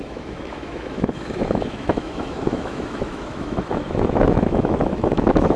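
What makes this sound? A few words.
wind noise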